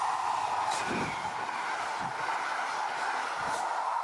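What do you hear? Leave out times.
Locomotive-hauled passenger train passing close at speed: a steady rush of wheels on rail, with a few dull thumps along the way.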